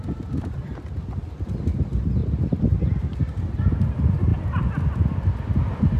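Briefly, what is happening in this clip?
Wind rumbling on the microphone of a moving camera, rising and falling in gusts, with faint voices in the background.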